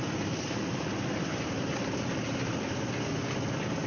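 Engine of a portable drum concrete mixer running steadily at a constant speed, as a loud, even drone.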